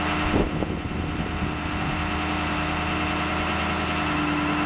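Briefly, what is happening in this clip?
Ford 6.0L V8 diesel engine of a bucket truck idling steadily while it powers the hydraulics of an Altec aerial boom being moved from its controls. A steady drone carries a tone that shifts slightly a few times.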